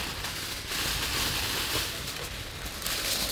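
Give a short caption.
Aluminium foil crinkling and rustling as a long sheet is pulled off the roll and spread flat, in three stretches of noise with quieter gaps between them.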